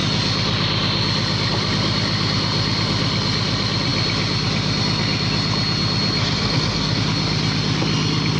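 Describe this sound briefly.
Fishing boat's engine running steadily: an even low hum with a faint high whine above it, unchanging throughout.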